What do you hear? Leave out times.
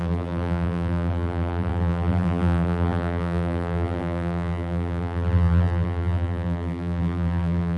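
Road traffic noise.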